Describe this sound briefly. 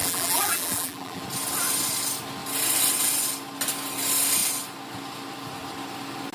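Pencil scratching along pine boards and a steel square sliding and tapping on the wood while the boards are marked out, in stretches of scratchy strokes with a few sharp taps, over a steady background hum.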